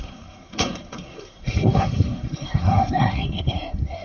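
A sharp click about a second in, then voices, with one long drawn-out vocal note of steady pitch near the end.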